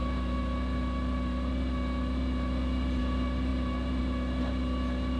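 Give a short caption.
BMW GT3 race car's twin-turbo engine idling while warming up.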